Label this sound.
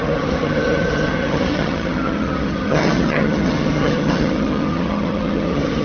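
diesel engine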